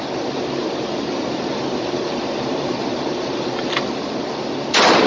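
Walther PPQ 5-inch 9mm pistol fired three times in quick succession, the shots about a third of a second apart, near the end. Before the shots there is a steady background hiss.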